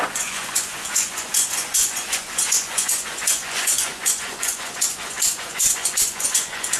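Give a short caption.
Beagle digging and scratching at bedding to bury a chew bone: a rapid, irregular run of sharp scratches from its claws on the fabric.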